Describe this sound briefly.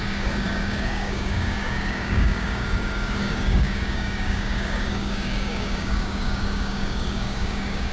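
Corded electric dog-grooming clipper running with a steady hum as it is worked through a dog's coat, with a few soft knocks along the way.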